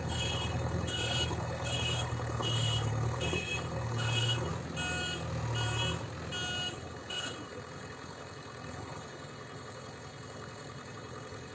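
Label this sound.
backhoe loader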